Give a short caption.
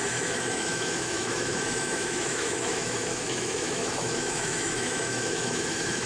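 Motorized kinetic sculpture running: its electric drive motors, spinning shaft and propeller make a steady whirring hum with a thin high whine. It starts abruptly and runs evenly, with a few faint clicks.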